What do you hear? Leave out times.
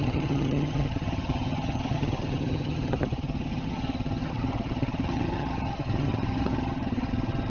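Husqvarna TE310R single-cylinder four-stroke dirt bike engine running under load on a trail climb, its revs rising and falling with the throttle.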